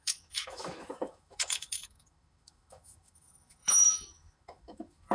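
Metal tools being handled: a few light clicks and rustles, then a sharp metallic clink with a brief high ringing about three and a half seconds in, and a duller knock near the end.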